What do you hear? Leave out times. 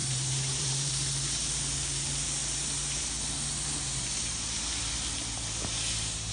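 Garden hose spraying water onto a horse's coat and the wet wash-rack floor.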